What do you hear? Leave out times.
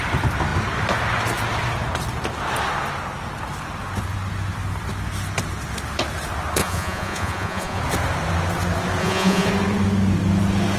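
Road traffic: car engines running and passing.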